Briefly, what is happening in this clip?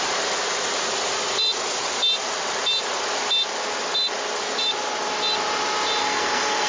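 Kubota ER470 combine harvester running at close range while cutting lodged rice: a loud, steady mechanical drone of engine and harvesting works.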